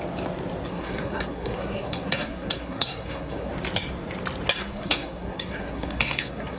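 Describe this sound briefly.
Metal forks and spoons clinking and scraping against ceramic bowls while eating.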